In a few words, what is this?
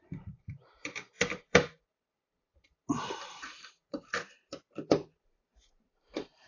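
screwdriver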